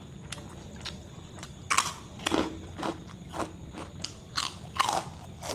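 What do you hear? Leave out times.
A person eating chicken noodles with chopsticks: chewing and slurping noodles, with small clicks from the chopsticks on the plate.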